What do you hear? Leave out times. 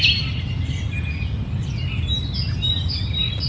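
Birds chirping and singing in repeated bouts of quick chirps and trills, over a steady low rumble of outdoor background noise.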